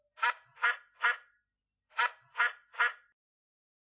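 Duck quacking: two runs of three short quacks, with a pause of about a second between them.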